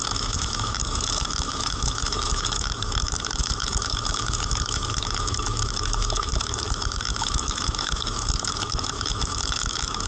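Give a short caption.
Heavy rain and a car driving through it: a steady rain hiss over the rumble of the car's engine and its tyres on the wet road.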